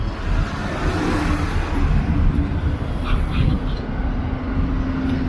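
Road traffic: a small truck and light vans driving past close by. The sound cuts off suddenly near the end.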